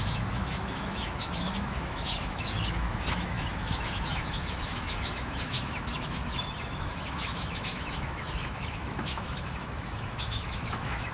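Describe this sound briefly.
Small birds chirping, many short high chirps scattered throughout, over a steady low background rumble.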